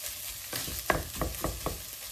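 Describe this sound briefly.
Shredded chicken frying with a steady sizzle in a nonstick pot while a wooden spatula stirs it.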